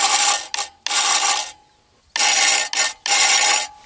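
Homemade spark-gap transmitter sending the Morse letter K twice: each letter is a long, a short and a long burst of noisy spark sound with a steady hum-like tone under it, with a pause of about half a second between the two letters.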